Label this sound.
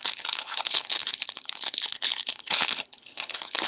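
foil wrapper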